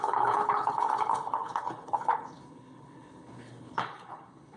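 Falsa berries poured into an empty plastic blender jar, rattling against the plastic in a dense clatter for about two and a half seconds. A single knock follows about four seconds in.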